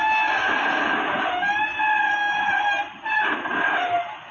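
A rooster crowing several times in a row, each crow a held call that drops in pitch at its end, with a forklift engine running low underneath.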